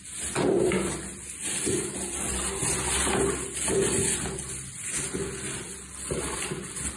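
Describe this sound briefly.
Irregular knocks and rustling from a white plastic bucket holding two white rats on loose bedding. The knocks ring briefly.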